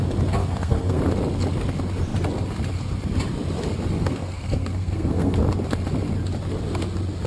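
Wind buffeting the camera microphone, over a steady low hum, with scattered light knocks and clicks throughout.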